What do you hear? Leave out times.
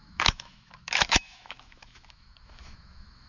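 Suppressed FN SCAR 16S 5.56 short-barrelled rifle, fitted with a Dead Air Sandman S suppressor, fired in quick strings of several shots.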